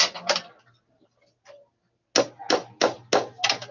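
Hammer striking a nail through thin sheet metal resting on a wooden board, punching holes: three quick metallic strikes, a pause, then six more at about three a second.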